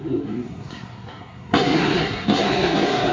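Barbell loaded with rubber bumper plates dropped from overhead onto the lifting platform: a heavy thud about one and a half seconds in, then a second impact as it bounces, with the bar and plates rattling and ringing afterward.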